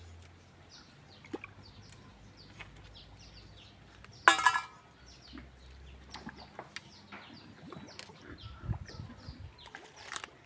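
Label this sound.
bird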